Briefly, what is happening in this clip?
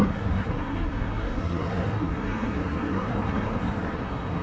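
Petrol station fuel pump filling a car's tank, a steady hum throughout. A few sharp knocks and clicks come from handling the nozzle and pump.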